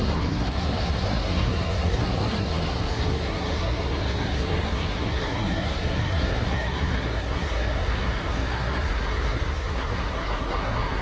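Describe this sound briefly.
Honda Africa Twin motorcycle engine running at a steady cruise, its pitch drifting slightly up and down, with wind rushing over the onboard microphone.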